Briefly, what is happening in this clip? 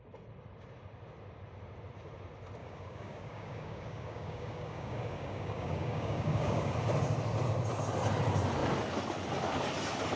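An express passenger train hauled by an HGMU-30 diesel locomotive approaches and passes at about 106 km/h over a steel truss rail bridge.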